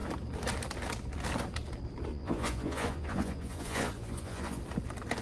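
Plastic bait packs crinkling and rustling as hands rummage through a bag of soft-plastic crawfish baits. The crackle is irregular and stops shortly before the end.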